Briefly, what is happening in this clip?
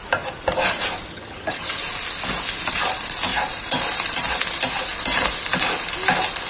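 Raw chicken cubes, scrambled egg and spice paste sizzling in hot oil in a nonstick wok while a plastic spatula stirs and scrapes them with repeated short strokes.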